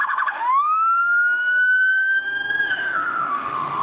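Police car siren switching from a fast warbling yelp to a wail: the tone climbs slowly for about two seconds, then begins to fall. A faint low hum comes in beneath it in the second half.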